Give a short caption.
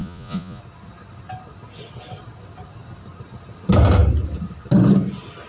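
Metal cookware clanking as a non-stick pan and a bottle are handled.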